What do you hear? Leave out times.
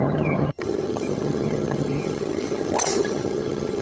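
Birds calling over outdoor golf-course ambience with a faint steady hum.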